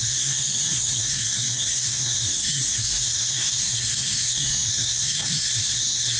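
Steady insect chorus: a continuous high, hiss-like buzz that does not break or change, with a low rumble underneath.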